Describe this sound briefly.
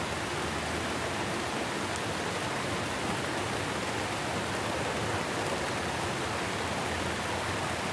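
Heavy rain falling steadily, a dense even hiss of drops.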